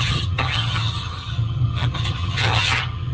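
Steel bricklaying trowel scraping and clinking against mortar and brick in a few short strokes, over a steady low hum.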